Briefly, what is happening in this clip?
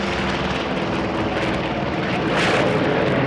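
The twin Pratt & Whitney R-2000 radial piston engines of a DHC-4 Caribou drone as it flies a low pass and climbs away.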